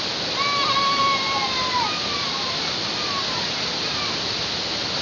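A waterfall pouring steadily onto a rocky stream bed, a constant rushing hiss of water.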